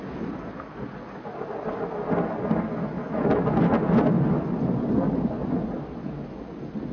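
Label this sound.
thunder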